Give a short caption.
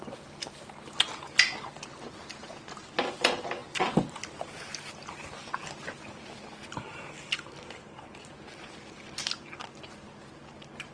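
Close-up eating sounds: chewing and biting steamed seafood, with irregular small clicks and taps.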